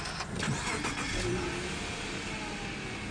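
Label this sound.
car engine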